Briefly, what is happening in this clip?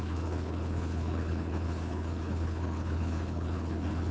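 Cabover semi truck's diesel engine pulling steadily up a highway grade, a deep, even drone with road noise over it.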